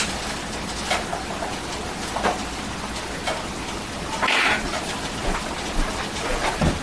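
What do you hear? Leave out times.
A few scattered light knocks and clicks, about six in all.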